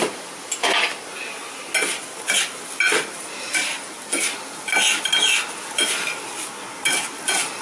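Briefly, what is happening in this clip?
Metal fork stirring a dry flour and panko breadcrumb coating in a bowl.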